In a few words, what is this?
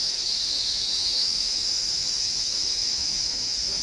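insects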